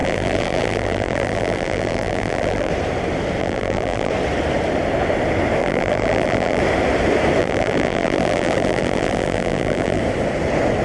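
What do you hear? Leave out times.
Sea surf washing over shoreline rocks: a steady rushing wash that swells and eases slowly.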